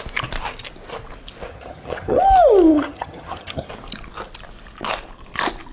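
Close-miked chewing of crisp raw lettuce, with many short crunches in a row. A little under halfway through, a short vocal sound rises and then falls in pitch, the loudest moment.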